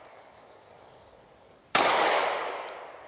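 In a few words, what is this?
pistol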